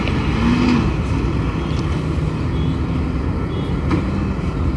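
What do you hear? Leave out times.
Diesel engine of a recycling garbage truck running steadily, its pitch swelling up and back down briefly a couple of times as it revs.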